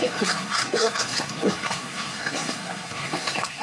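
Short, scattered animal calls: brief low notes, one falling call, and a few high chirps near the end, among many sharp clicks and ticks.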